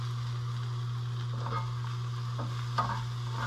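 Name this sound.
frying food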